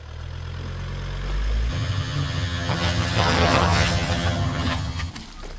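Volvo V70 estate car's engine revving up and rising in pitch as it pulls away, followed by a loud rush of tyre noise that fades as the car moves off.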